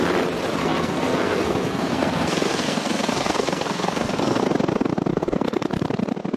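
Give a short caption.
Aircraft rotor noise on a carrier flight deck: a loud, continuous rush with a fast beating, as a V-22 Osprey tiltrotor hovers close by and a helicopter's rotors turn on deck.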